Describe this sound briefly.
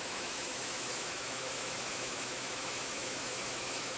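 Doosan Puma 240C CNC lathe running under test: a steady mechanical hum and whine over an even machine noise.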